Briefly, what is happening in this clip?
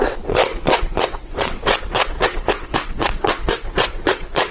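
Close-miked chewing of a mouthful of passion fruit seeds with yogurt.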